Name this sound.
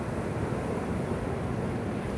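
ocean waves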